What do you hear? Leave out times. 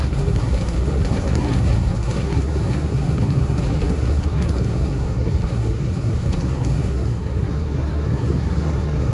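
Caterpillar 3406E diesel of a Freightliner FLD120, heard from inside the cab while cruising: a steady low drone with road and tyre noise.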